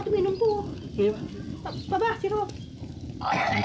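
A person's voice making short, untranscribed murmured or hummed syllables in several brief spurts with pauses between, the last spurt near the end being the loudest.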